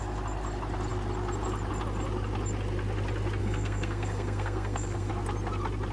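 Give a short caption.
Small crawler bulldozer's diesel engine running steadily under load as it pushes dirt.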